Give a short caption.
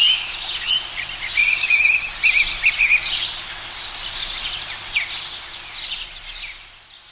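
Birdsong.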